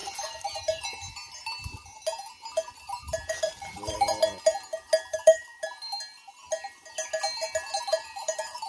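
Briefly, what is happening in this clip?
Bells on a grazing sheep flock clinking irregularly and continuously, the sound of the flock moving and feeding.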